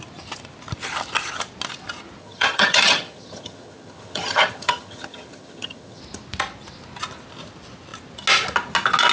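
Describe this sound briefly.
Glossy slime with foam beads being pressed, poked and folded by hand: irregular sticky clicks and squelches.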